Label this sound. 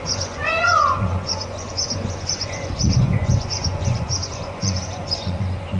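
animal calls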